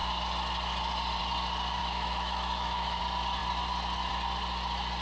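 A steady low hum with a faint, even whine above it, unchanging throughout.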